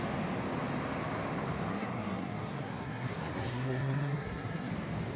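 Road traffic dominated by a large bus engine running close by, low and steady. About three seconds in there is a short hiss of air from the bus's air brakes.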